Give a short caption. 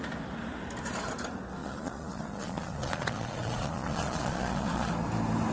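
Harley-Davidson V-twin motorcycle engine idling steadily, heard muffled.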